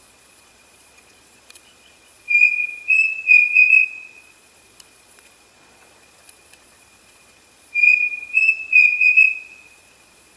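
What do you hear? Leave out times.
Pavonine cuckoo singing.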